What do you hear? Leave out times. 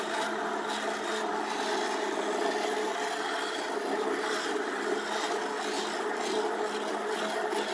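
Bella hand-held stick blender running steadily.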